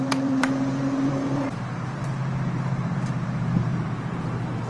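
Steady low hum of a running engine, with one of its tones cutting off about one and a half seconds in. A few sharp knocks cut through it: two close together near the start and one near the end.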